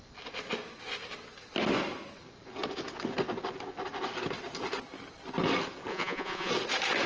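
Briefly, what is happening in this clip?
Handling noise of thin plastic drip-watering tubing being pushed onto small plastic connectors, with rustling, scraping and light clicks, and the large PET bottles now and then knocking or crinkling.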